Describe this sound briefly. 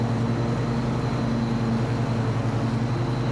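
Husqvarna Rider R214TC front-deck ride-on mower running at a steady engine speed with its cutting deck engaged, mowing grass. An even drone that does not change, with a faint high whine above it.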